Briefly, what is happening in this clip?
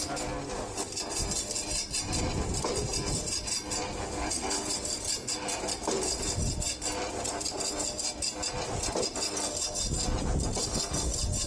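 Hobart gravity-feed slicer running: a steady motor hum from the spinning circular blade as blocks of cheese are fed across it.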